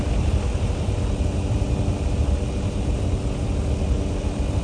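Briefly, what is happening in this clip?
Helicopter in flight, heard from inside the cabin: the engine and rotor make a loud, steady drone with a stack of even tones over a deep rumble, easing slightly a couple of times.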